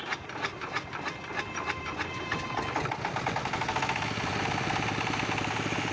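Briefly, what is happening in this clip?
Small single-cylinder horizontal diesel engine being hand-cranked.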